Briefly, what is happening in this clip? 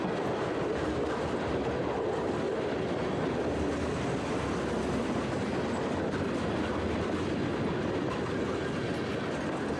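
A Norfolk Southern manifest freight train's cars rolling past close by: a loud, steady rumble and clatter of steel wheels on the rails.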